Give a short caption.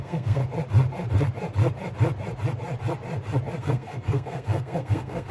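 Small hand saw cutting through a dry, weathered log in quick back-and-forth strokes.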